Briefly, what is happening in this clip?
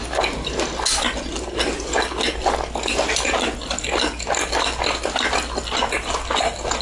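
Two people chewing fried chicken and snacks close to the microphone.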